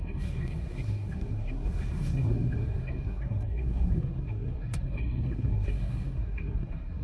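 Car cabin in slow traffic: steady low engine and road rumble, with the turn-signal indicator ticking evenly, about three clicks a second in an alternating tick-tock. One sharper click sounds about five seconds in.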